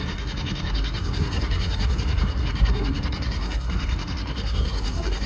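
P-SB7 spirit box sweeping through FM radio frequencies, giving out a steady hiss of radio static chopped into a fast, even stutter as it steps from station to station.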